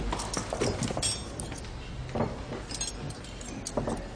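Metal teaspoons and a small glass handled on a cloth-covered table, giving a few light clinks and clicks spread through a low background hum.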